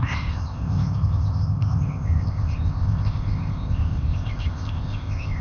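Small birds chirping with short repeated calls over a steady low rumble. There is a brief sharp knock at the very start.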